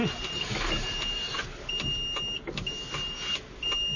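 A warning beeper inside the Jiayuan electric micro car gives a steady high beep about once a second while the car is being parked, over low car noise and a few clicks.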